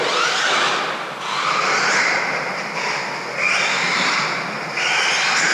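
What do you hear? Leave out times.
Radio-controlled stadium truck driving laps, its motor and drivetrain whining up and down in pitch as it speeds up and slows through the corners.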